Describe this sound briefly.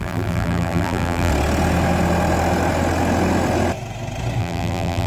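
Diesel engine of an old L&T Case backhoe loader running under load, revving up and dropping back several times as the loader works its bucket, with a tractor's diesel running alongside.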